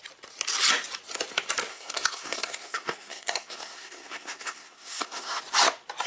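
Cardboard box being opened and the trap slid out of it: irregular scraping, rustling and crackling of cardboard with small clicks, louder about half a second in and again near the end.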